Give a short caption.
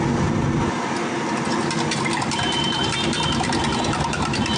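Steady roadside traffic noise of passing motor vehicles.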